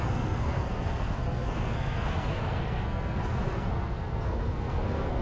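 Steady road and traffic noise: a dense, even rumble with no single event standing out.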